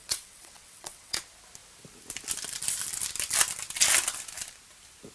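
Plastic foil wrapper of a 2018 Bowman Chrome baseball card pack being torn open and crinkled, loudest around three and a half seconds in. Before it, a few light clicks of cards being handled.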